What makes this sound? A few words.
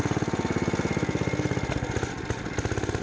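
tractor engine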